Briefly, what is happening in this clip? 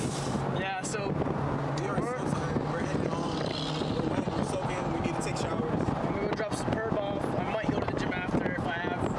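Voices talking and laughing inside a moving car, loud and continuous over the cabin's road noise.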